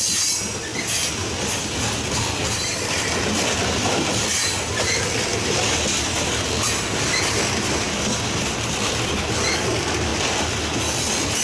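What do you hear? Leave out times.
Freight train of covered hopper cars rolling past close by: a steady, loud rumble and clatter of wheels on the rails, with a high wheel squeal that comes and goes.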